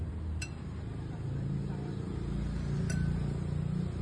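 Metal serving utensils clinking twice, two sharp, bright clinks about two and a half seconds apart, as bowls of bakso are dished up at the pot. A steady low rumble runs underneath.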